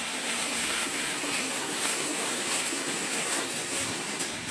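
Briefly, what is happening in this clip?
Industrial sewing machines running in a room full of them: a steady mechanical clatter with frequent sharp clicks, among them a cylinder-bed machine stitching thick material.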